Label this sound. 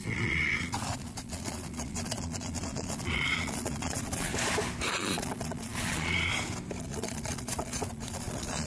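paper rustling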